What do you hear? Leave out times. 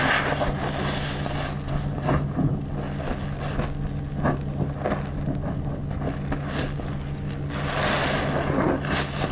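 Large car-wash sponge squeezed and kneaded by hand in a basin of thick detergent lather.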